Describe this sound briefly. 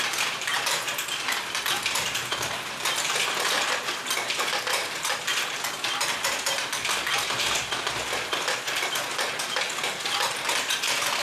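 LEGO Great Ball Contraption modules running: a continuous clatter of small plastic balls rolling and dropping through the modules, mixed with the rattle of LEGO gears and mechanisms.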